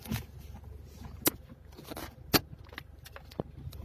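Steady low hum of a car heard from inside its cabin, with a scattering of sharp clicks and knocks, two of them loud, about a second and a half and two and a half seconds in.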